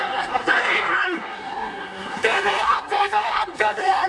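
Soundtrack of a 1980s TV sitcom clip: several people shouting and talking over one another, with laughter about a second in.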